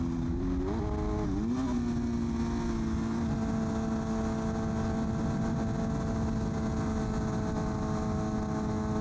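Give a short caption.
BMW M1000RR inline-four engine under way.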